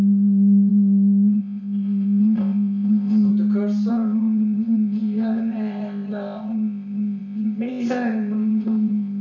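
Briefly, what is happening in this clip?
A loud, steady sine test tone near 200 Hz from a tone-generator app, played into the room through a studio monitor.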